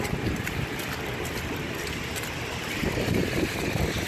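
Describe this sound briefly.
Wind buffeting the phone's microphone while walking through wet slush, with irregular soft footfalls in the slush.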